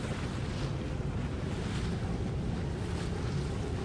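Wind rumbling on the microphone over open water, with lapping water and a low steady hum of boat motors.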